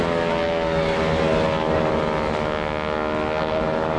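North American SNJ/T-6 Texan's Pratt & Whitney R-1340 Wasp radial engine and propeller droning in flight as the plane passes, the pitch easing slightly lower.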